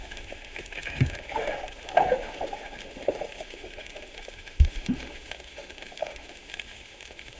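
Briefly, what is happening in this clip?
Water heard through a submerged camera.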